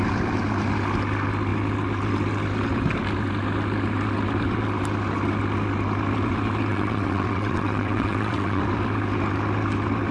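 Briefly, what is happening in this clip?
60 hp VRO two-stroke outboard motor running steadily, one unchanging low hum.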